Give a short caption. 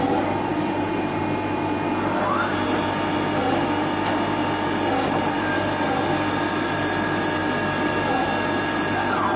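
INDEX G200 CNC lathe running a machining cycle: a steady mechanical hum with several whining tones, some of which rise or fall in pitch a few times as the machine works.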